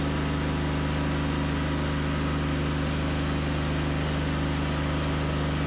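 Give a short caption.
Wood-Mizer LT40 Wide band sawmill running steadily as its engine-driven sawhead travels along a timber, with a constant engine hum under the hiss of the band blade.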